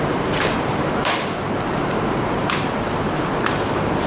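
Steady background hiss with a few light clicks and taps from hands handling a zippered charger case, its power bank and charging cable.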